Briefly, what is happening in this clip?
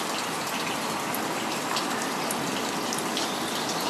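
Steady rain falling, with scattered drops ticking close by.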